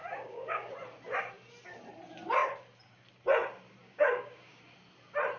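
A dog barking about seven times in short, separate barks, the loudest four in the second half, about a second apart.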